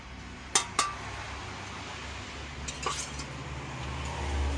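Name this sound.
dishes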